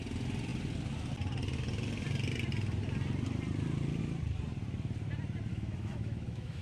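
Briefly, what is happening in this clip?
Busy street crowd: many people talking around the microphone, with motorcycle and traffic engines running and passing.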